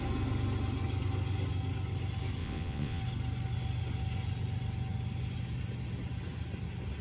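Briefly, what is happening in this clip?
Union Pacific diesel locomotive passing under power.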